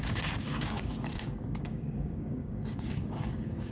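Thin pages of a softcover Bible being flipped by thumb: soft papery rustling and quick ticks of the page edges. There is a brief quieter gap in the middle.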